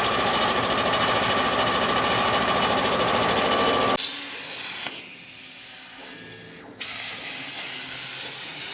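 A loud, steady mechanical rattle and buzz fills the first half and stops abruptly. Then a plasma cutting torch's arc hisses loudly in two bouts: a short one, then a pause of about two seconds, then a longer one about six and a half seconds in.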